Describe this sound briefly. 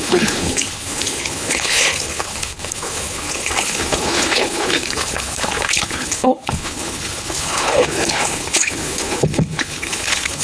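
Close-miked chewing and wet mouth sounds of eating soft chicken curry and rice, irregular and continuous, broken by a few brief silent cuts.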